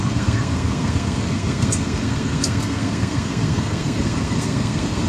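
Steady low rumble with a hiss over it, with a few faint, short clicks about two seconds in and again near the end.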